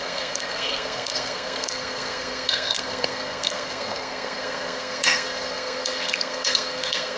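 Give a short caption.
A metal spoon clinking and scraping against a ceramic plate while mashed potato is scooped up. It comes as irregular sharp clicks.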